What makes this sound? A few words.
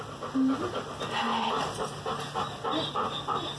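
dog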